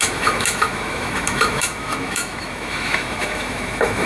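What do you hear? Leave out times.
Sharp metal-on-metal clicks and taps as a turbocharger's cartridge is handled against its cast turbine housing, irregular and scattered throughout.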